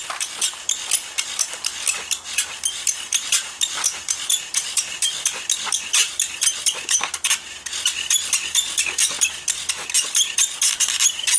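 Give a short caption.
Bow drill fire-making.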